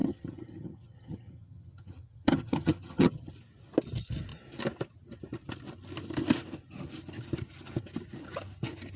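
A parcel's packaging being handled and pulled open by hand: irregular rustling, scraping and crinkling with scattered sharp clicks, busier from about two and a half seconds in.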